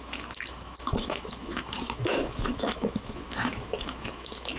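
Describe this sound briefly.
Close-miked chewing and wet mouth sounds of someone eating raw sashimi and rice.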